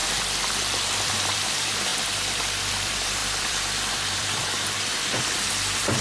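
Potato samosas deep-frying in oil over lower-than-medium heat: a steady fine crackle and fizz of bubbling oil. A couple of faint knocks come near the end.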